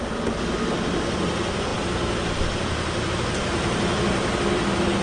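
Steady rush of wind and sea around a catamaran under way, with a low, even mechanical hum underneath.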